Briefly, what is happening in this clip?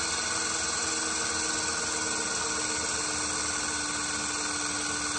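DC shunt-wound motor running steadily with a hum and a hiss.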